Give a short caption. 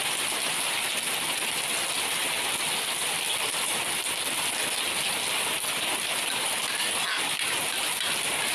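Steady hissing of a coconut-milk curry cooking in the pan with spotted babylon snails in their shells.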